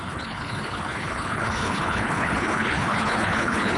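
A vehicle approaching along the railway line: a steady rumble that grows louder, with a few faint bird chirps.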